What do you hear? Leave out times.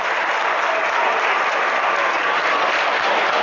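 Ballpark crowd applauding, a steady wash of noise.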